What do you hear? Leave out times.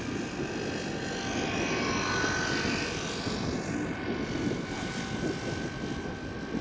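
Twin-engine Airbus A330-300 jet airliner on its takeoff roll at takeoff thrust.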